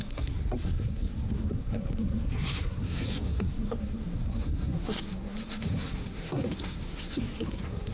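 Knocks, clicks and water sounds around a fishing kayak at sea, over a steady low rumble of wind on the microphone. A brief louder hiss comes about two and a half seconds in.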